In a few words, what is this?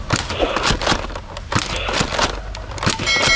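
toy blaster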